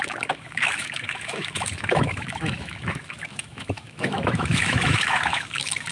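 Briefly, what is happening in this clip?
Water lapping against a small outrigger canoe on a choppy sea, with wind on the microphone and scattered knocks and rustles in the boat as a fish is hauled in on a handline.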